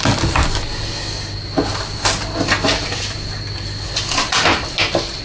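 Scattered light clicks and knocks of hands handling a small plastic robot vacuum cleaner with its battery pack just seated, then a few sharper taps and rustles as a paper manual is handled near the end.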